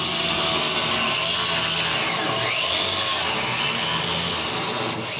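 A power grinder running steadily, grinding through stripped bolts that cannot be unscrewed.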